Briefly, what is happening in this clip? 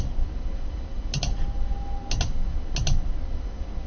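Computer mouse clicking.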